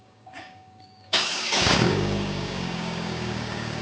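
Saturn Sky's 2.4-litre four-cylinder engine with its stock exhaust being started about one and a half seconds in: a brief crank, then it catches, flares up and settles into a steady idle.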